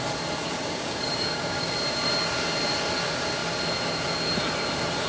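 Diesel-electric freight locomotive running steadily at low power as it creeps slowly forward: a steady engine drone with a constant high tone above it.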